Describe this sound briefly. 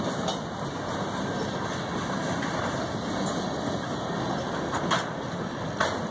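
Freight train cars rolling past at close range: a steady rumble of steel wheels on the rails with scattered clanks and knocks.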